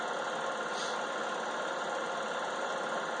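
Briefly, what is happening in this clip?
Home-movie film projector running: a steady mechanical whir with a constant hum.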